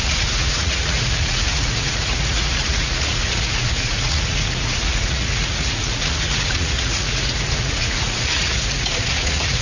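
Dry cornstalks and leaves rustling and crackling in a dense, rain-like patter of fine clicks, over a steady low rumble.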